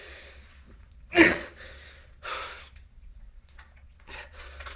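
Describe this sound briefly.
A person breathing hard in short, uneven breaths.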